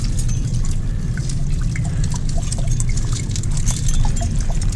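Meltwater trickling off wet rock and dripping into a stainless steel water bottle, a scatter of small plinking drops, over a steady low rumble.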